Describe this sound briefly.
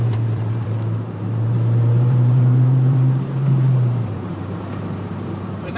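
Toyota MR2 AW11's mid-mounted four-cylinder engine droning steadily as heard inside the cabin on the move.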